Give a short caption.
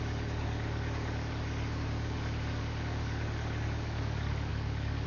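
Engine of a TimberKing 2020 portable band sawmill running steadily, not cutting: an even, unbroken low hum.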